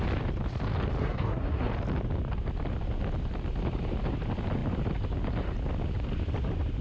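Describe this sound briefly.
Heavy wind roar on the camera's microphone while a mountain bike descends fast on asphalt.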